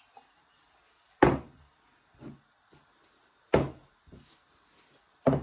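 Glass candle vessels set down one after another on a wooden tabletop: three sharp knocks about two seconds apart, with softer taps between.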